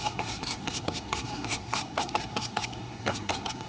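Light, irregular taps and rustles of a VersaMark clear embossing ink pad being dabbed onto embossed cardstock, several taps a second.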